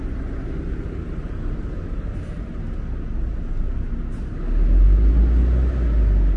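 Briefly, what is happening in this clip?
City street traffic: the steady hum of cars and other road vehicles.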